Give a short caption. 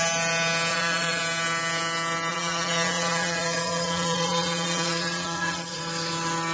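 5-axis CNC router running with a steady high-pitched spindle whine as it mills a curved solid-wood part, with the hiss of the cut and flying chips underneath.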